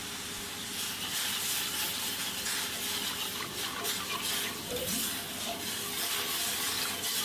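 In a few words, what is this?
whisk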